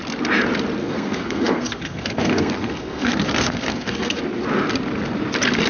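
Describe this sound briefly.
2021 Scott Spark 970 full-suspension mountain bike ridden down a dirt trail, heard from a handlebar-mounted camera: a continuous rumble and rush of tyres on dirt, with frequent clicks, knocks and rattles from the bike over roots and bumps.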